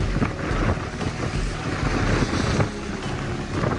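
Wind buffeting the microphone in gusts over the rush and splash of water along the hull of a sailing yacht under way in choppy sea.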